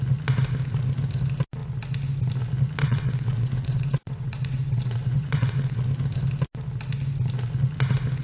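A steady, low engine-like rumble with scattered clicks. It drops out for a split second three times, about every two and a half seconds, like a short recording played on a loop.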